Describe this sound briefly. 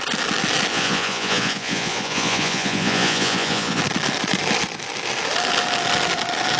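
Fireworks cake firing fans of white crackling comets.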